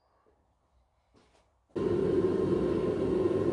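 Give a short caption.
A few sharp metallic knocks as a metal spoon skims dross off a cooling zinc ingot.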